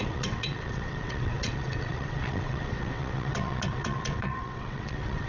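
Light, irregular taps of a brass hammer on a long steel punch, driving a pad retaining pin out of a Brembo brake caliper. The taps are scattered at first, then a quicker run of about six comes a little past halfway, with a brief metallic ring.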